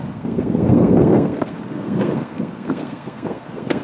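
Wind buffeting the microphone in uneven gusts, loudest about a second in.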